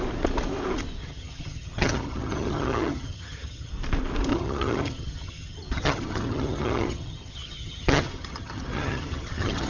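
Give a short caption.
Mountain bike ridden fast over dirt jumps.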